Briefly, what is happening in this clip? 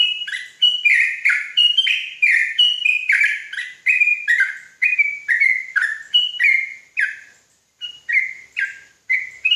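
Yellow-vented bulbul (trucukan) singing.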